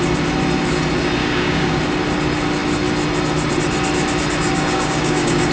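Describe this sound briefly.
Steady low hum with an even hiss, machine-like room noise; no distinct pencil strokes stand out.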